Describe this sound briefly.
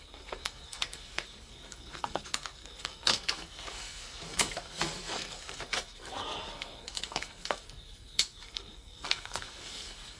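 Crickets chirping in a steady, pulsing high trill. Over it come footsteps and scuffing through weeds and debris.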